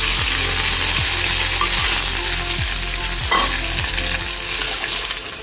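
Hot tempering oil with black mustard seeds, dried red chillies and curry leaves sizzling as it hits cold yogurt, the hiss slowly dying away. A single clink about three and a half seconds in.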